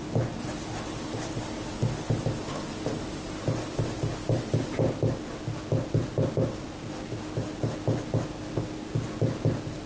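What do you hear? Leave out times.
Pencil scratching on paper in runs of quick, short sketching strokes, over a faint steady hum.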